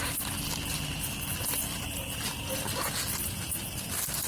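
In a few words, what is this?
plastic bag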